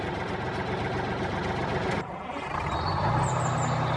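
Truck engine running. About two seconds in the sound cuts to a steadier idle with a deep, even hum.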